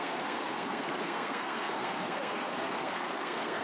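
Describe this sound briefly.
Shallow rocky stream running, a steady rush of water.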